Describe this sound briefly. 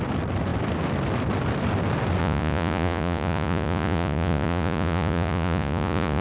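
Steady wind rush on the microphone over a KTM Duke 125's single-cylinder engine, ridden at a steady cruise of about 68 km/h.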